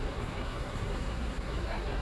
朝陽市場, Taoyuan City - Old traditional market
Walking in the Old traditional market, traffic sound